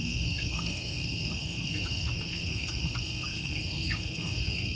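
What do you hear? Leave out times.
A steady chorus of night insects trilling at two high pitches, over faint splashing and dripping from a small solar fountain.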